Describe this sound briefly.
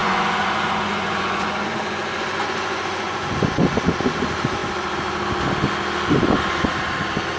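Farm tractor engine running as it pushes snow with its front loader bucket, with scattered knocks.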